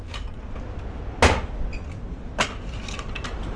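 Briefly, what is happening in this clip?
A hatchet chopping thin wooden slats into kindling.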